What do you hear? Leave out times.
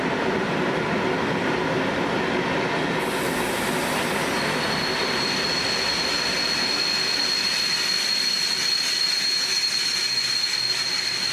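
Passenger coaches of a steam-hauled special train rolling slowly past, a steady rumble of wheels on the rails.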